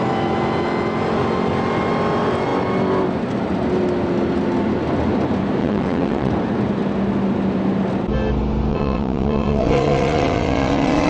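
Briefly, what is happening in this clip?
Car engine running hard at speed, holding a steady pitch.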